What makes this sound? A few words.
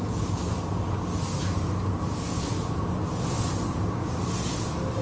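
car wash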